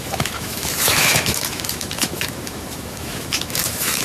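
Clear plastic binder pockets crinkling and clicking as a page is turned, with a soft rustle about a second in and scattered light ticks.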